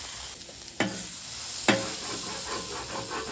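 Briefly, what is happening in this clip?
Onions and bell peppers sizzling in butter on a Blackstone steel griddle.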